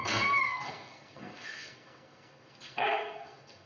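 Puppy whining in high, drawn-out cries for about the first second, then one short sharp bark about three seconds in: a bark alert at the box where a person is hidden.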